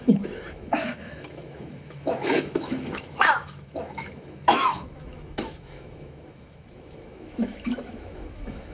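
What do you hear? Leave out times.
A man coughing, grunting and gagging in short, irregular bursts while he reaches down into a toilet bowl, with water sloshing in the bowl.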